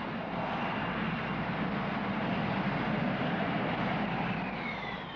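Rolls-Royce Pegasus vectored-thrust turbofan of a Hawker Siddeley Harrier giving a loud, steady jet roar as the jump jet hovers and descends on jet lift for a vertical landing. Near the end the roar fades and a whine falls in pitch as the power comes off.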